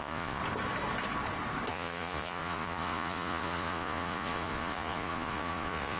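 Model trains running on the track: a steady whirr with a faint whine, broken by light, irregular clicks of wheels over rail joints.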